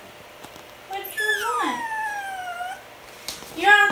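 Puppy whining: a long whine about a second in, sliding down in pitch over about two seconds, then a second string of whines starting just before the end.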